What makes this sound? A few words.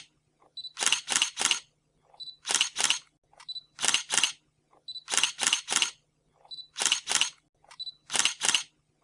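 camera shutter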